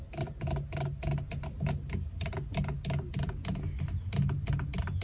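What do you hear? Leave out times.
Long fingernails tapping and scratching on the textured airbag cover of a Ford Mustang's steering wheel: a rapid run of light taps and scratches.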